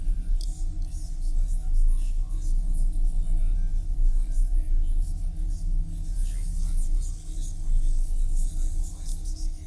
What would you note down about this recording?
one of thick metallic cables holding TV tower. contact microphone recording. to my surprise I've discovered not only hum and creak of the cable, but also some radio...